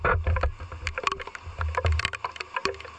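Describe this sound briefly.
Rain falling, with many close drops tapping and dripping irregularly on hard surfaces, and low rumbling that comes and goes in bursts.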